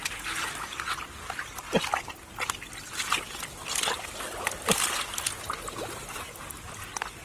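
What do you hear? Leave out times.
Hands groping and sloshing through shallow muddy water: irregular small splashes and squelches all through, as mud and water are stirred while feeling for fish.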